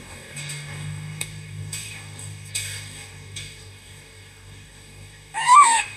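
A young macaque giving a short, high rising-and-falling call near the end, with a second call starting just as it ends; before that only faint rustling over a low steady hum.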